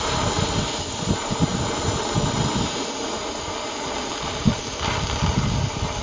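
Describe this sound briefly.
Gas cutting torch hissing steadily as it cuts metal.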